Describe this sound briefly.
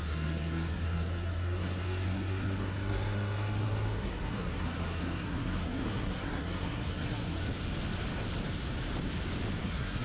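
Motorcycle engine running on the move, with steady wind and road noise.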